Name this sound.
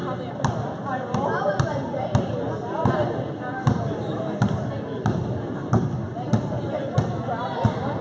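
basketball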